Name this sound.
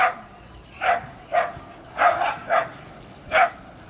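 dog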